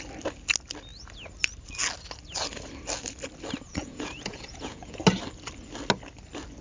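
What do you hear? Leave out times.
Close-up eating sounds: a man biting, gnawing and chewing a piece of chicken from green curry, with irregular sharp smacks and clicks of the mouth throughout.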